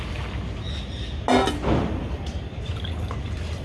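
Blanched cauliflower florets and water being poured from a stainless steel bowl into a metal colander. About one and a half seconds in, the bowl strikes the colander once with a ringing metallic clank.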